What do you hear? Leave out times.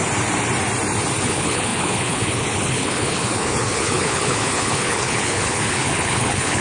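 Steady rushing of a shallow stream flowing over rock.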